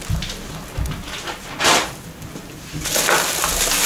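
Plastic bubble wrap rustling in short bursts as a wrapped parcel is handled and lifted, with a couple of soft low thumps in the first second.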